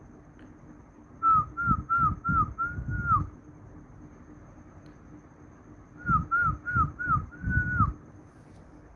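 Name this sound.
whistling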